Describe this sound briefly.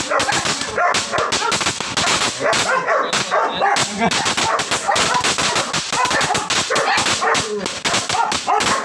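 Crackling fountain firework (Mabuhay "Luces") burning, with a dense, unbroken crackle of tiny rapid pops as it sprays sparks; a dog barks over it.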